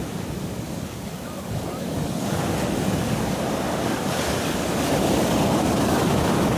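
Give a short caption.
Sea surf breaking and washing on a sandy beach, with wind buffeting the microphone.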